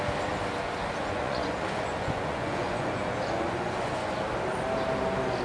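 A train running in the distance: a steady low noise with a faint wavering hum.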